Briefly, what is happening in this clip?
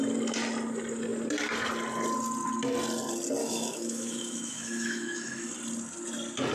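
Tap water running hard into a perforated metal colander of pumpkin seeds being rinsed in a metal sink, with a few sharp knocks of metal and seeds.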